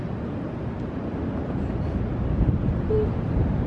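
Steady low wind noise buffeting a handheld camera's microphone over the background sound of city street traffic.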